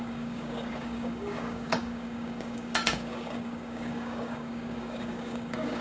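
A long metal spoon stirring a liquid agar (gulaman) mixture in an aluminium pot, clinking against the pot once about one and a half seconds in and twice in quick succession a second later. A steady low hum runs underneath.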